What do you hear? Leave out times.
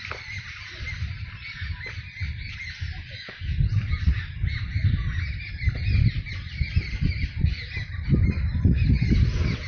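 Wind rumbling on the microphone in uneven gusts, with small birds chirping steadily in the background.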